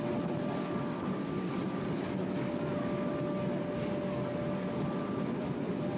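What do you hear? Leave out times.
Steady machine drone with a constant hum, like a motor running without a break.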